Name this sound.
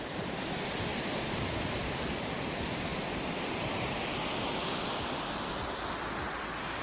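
ocean waves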